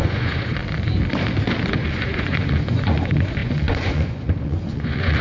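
Fireworks display: a rapid run of aerial shell bursts, sharp cracks and booms about two a second, the loudest about three and a half seconds in, over a continuous low rumble.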